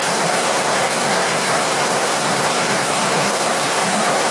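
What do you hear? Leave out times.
Heavy thunderstorm rain pouring down, a loud, steady, dense hiss.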